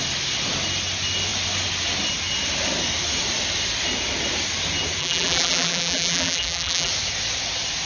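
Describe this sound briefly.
High-pressure car-wash spray wand blasting water onto a pickup truck's body, a loud steady hiss of spray.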